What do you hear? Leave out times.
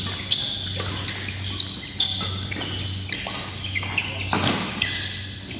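Badminton doubles rally.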